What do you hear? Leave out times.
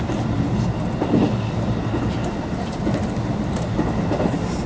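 Electric passenger train running along the track, heard from inside the front car: a steady rumble of wheels and running gear.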